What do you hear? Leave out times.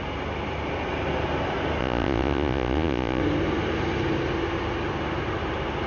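Audi R8 sports car driving past and accelerating away.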